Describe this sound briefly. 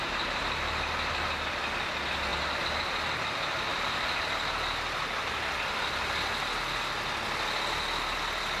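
Steady running noise of a heavy military truck's engine.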